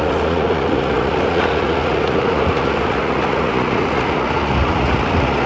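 Steady mechanical drone, like an engine or machine running, with a low hum and a few constant tones and no distinct events.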